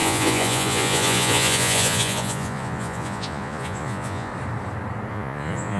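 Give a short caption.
Cooked corn and its soaking liquid poured from a stockpot into a plastic bucket.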